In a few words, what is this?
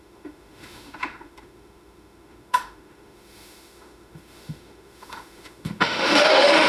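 handling noise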